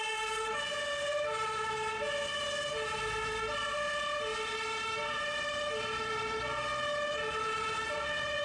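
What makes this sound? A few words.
fire engine siren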